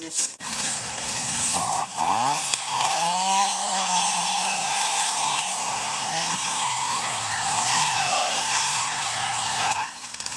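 Gas-powered one-man earth auger's two-stroke engine revving up about two seconds in and running hard as it bores a post hole, its pitch rising and falling with the load. The engine drops back sharply to a quieter idle just after ten seconds in.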